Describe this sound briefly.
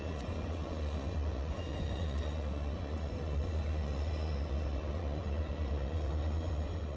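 Slow-moving train of old boxcars, coaches and a caboose rolling along curved track: a steady low rumble of wheels on rail, with a faint high wheel squeal now and then.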